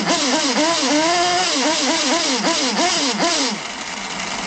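Nitro RC buggy's glow engine running on the stand. Its pitch rises and falls about twice a second for the first three and a half seconds, then settles to a steady idle.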